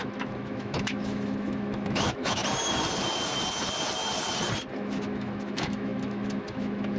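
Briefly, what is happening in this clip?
Scattered taps and clicks of a sheet-aluminium floor panel being handled and set into a steel frame.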